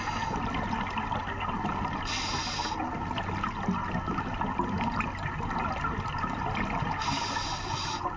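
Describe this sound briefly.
A scuba diver breathing through a regulator underwater.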